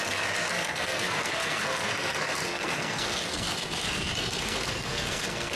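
Battery-powered Plarail toy Shinkansen trains running on plastic track: a steady whirring of the small motors with a dense clicking rattle of wheels over the track.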